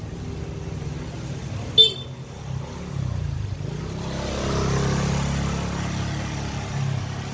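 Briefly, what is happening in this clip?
Small motorcycle-type engine running close by in a narrow market alley.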